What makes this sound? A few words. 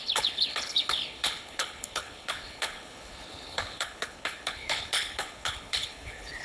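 knife batoning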